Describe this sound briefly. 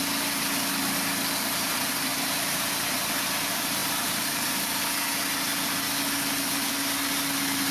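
Gas engine of a Norwood Super LumberMate 2000 portable bandsaw mill running steadily, with its band blade sawing lengthwise through an elm log.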